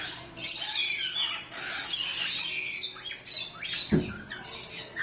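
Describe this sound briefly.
Cockatiels and other small parrots calling: a steady run of overlapping high chirps and squawks.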